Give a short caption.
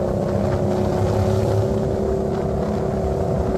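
Hyosung GV650's V-twin engine running steadily under way through its new exhaust.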